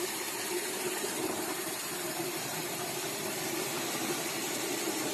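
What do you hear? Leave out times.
Electric marble floor grinding machine running steadily as its rotating stone head grinds across the floor, a constant hum under an even hiss.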